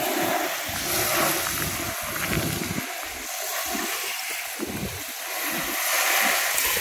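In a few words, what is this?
waves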